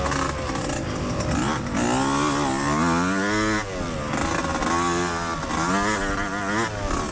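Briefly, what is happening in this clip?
Yamaha YZ125X single-cylinder two-stroke motocross engine revving hard.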